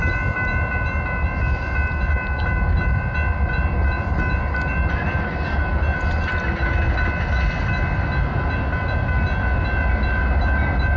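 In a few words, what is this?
crossing bell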